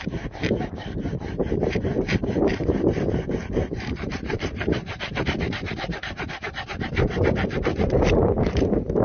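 Small folding hand saw cutting through a dry, weathered driftwood log in quick, even back-and-forth strokes, getting louder near the end as the cut goes through.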